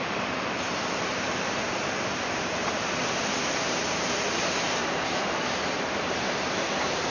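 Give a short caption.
Norfolk Southern intermodal freight train approaching behind its diesel locomotives: a steady rush of rail and engine noise that slowly grows louder as the train nears.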